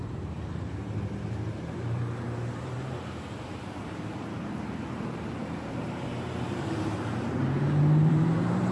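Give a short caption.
Shallow creek water rushing and splashing over rocks in a riffle.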